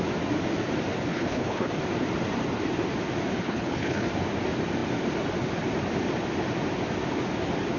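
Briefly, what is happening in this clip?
Water of a small rocky stream rushing down a cascade over boulders: a steady, unbroken rush.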